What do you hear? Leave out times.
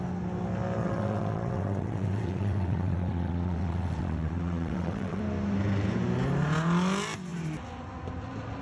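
Drift cars sliding through corners, their engines revving hard with the pitch swinging up and down over and over as the throttle is worked, over tyre screech.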